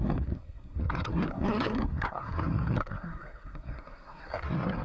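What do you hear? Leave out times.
Muffled underwater water noise around a submerged camera, sloshing and gurgling as the snorkeler moves.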